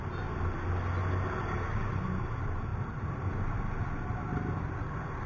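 Yamaha Mio i 125 scooter riding slowly through city traffic: the small engine runs steadily under a constant haze of road and traffic noise, a little stronger for the first second and a half.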